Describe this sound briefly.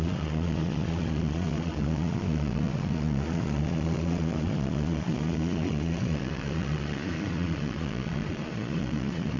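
Airbus A320-214's twin CFM56-5B turbofans running at low taxi power: a steady jet rumble with an engine whine.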